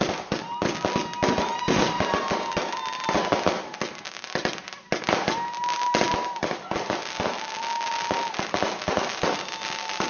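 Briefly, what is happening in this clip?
A fireworks finale board firing: rapid, overlapping bangs and crackles in quick succession. Several long, steady high tones sound over them.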